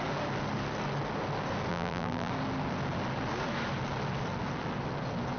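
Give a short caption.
In-car sound of a late model stock car's V8 engine running steadily at a low, even pitch.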